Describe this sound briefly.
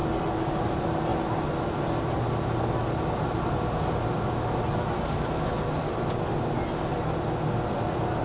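Running sound inside a JR 413 series electric train's KuMoHa 413 motor car: steady motor and wheel-on-rail noise with a constant hum, running at an even speed.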